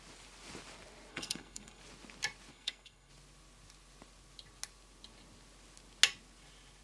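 Sparse light clicks and ticks from a wire whip-finish tool and tying thread being worked at a fly-tying vise, with a sharper click near the end.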